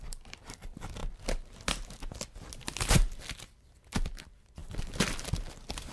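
Scissors cutting through packing tape and cardboard on a parcel, in quick irregular snips and tears, with packaging crinkling. There is a brief lull about three and a half seconds in.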